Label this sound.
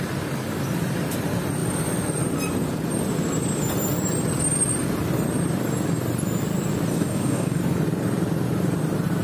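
motorcycle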